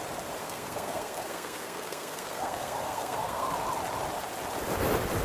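Heavy rain falling on a tent, with gusting wind that grows stronger near the end.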